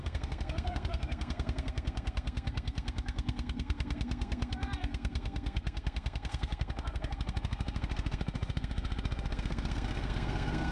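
Eicher 241 tractor's single-cylinder diesel engine labouring under the pull of a disc harrow, its exhaust beating at about ten pulses a second. The beats blur into a steadier drone about nine seconds in. The tractor is said to have a slipping clutch and cannot put its power down.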